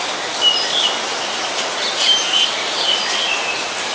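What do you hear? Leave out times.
Black-collared starlings calling.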